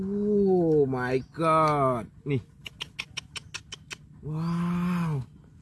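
A man's drawn-out, excited exclamations, including a long "wow". In the pause between them comes a quick run of faint, sharp clicks, about seven a second.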